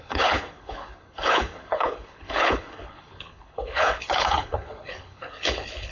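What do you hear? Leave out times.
Cardboard trading-card boxes being handled and opened: a series of short, irregular scraping and rubbing strokes of cardboard against cardboard and the table.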